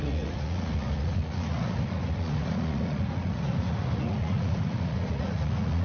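Several monster truck engines running together with a steady, deep, loud note.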